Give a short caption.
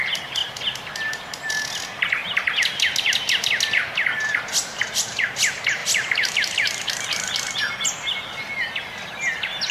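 Small birds chirping and singing throughout, together with runs of rapid clicking from a wire whisk beating batter in a glass bowl.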